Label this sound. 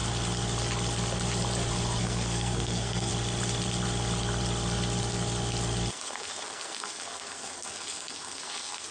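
lawn mower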